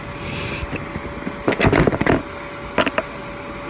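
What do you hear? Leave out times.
Metal key rings jangling and clicking as guitar-jack plugs on key fobs are pulled one after another out of their panel sockets. The sounds come in about seven separate bursts.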